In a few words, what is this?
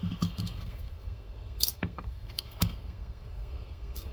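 knife parts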